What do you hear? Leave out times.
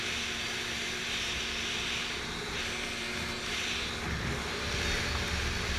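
Snowmobile engine running as the sled crosses a snowy field.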